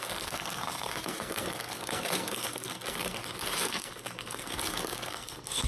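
Plastic marshmallow bag crinkling and crackling as it is pulled open and handled.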